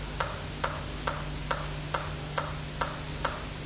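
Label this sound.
metronome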